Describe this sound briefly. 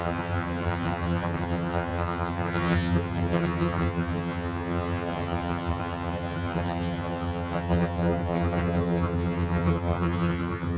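Wind buffeting the microphone on a moving motor scooter, over the scooter's engine and street traffic: a steady rumbling rush that grows slowly louder as the scooter picks up speed.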